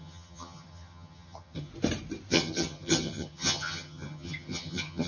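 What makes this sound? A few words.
knife scraping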